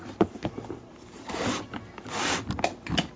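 Leather glove lace being pulled through the lacing holes of a baseball glove: three rasping swishes of lace drawn through the leather, with small clicks and taps of the lace and glove between them.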